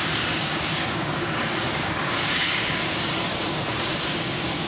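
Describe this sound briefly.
Business jet's turbofan engines running: a loud, steady jet rush with a high whine, easing slightly in level over time.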